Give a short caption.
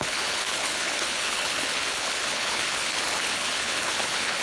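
Steady monsoon rain falling through tropical forest.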